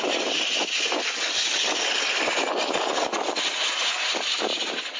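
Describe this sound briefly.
Wind buffeting the microphone in gusts, over a two-cylinder veteran car engine running as the car drives past and away, with indistinct voices mixed in.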